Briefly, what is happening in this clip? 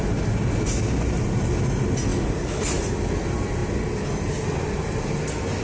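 Old tram running, heard from inside the car: a steady low rumble with a few sharp clicks and knocks.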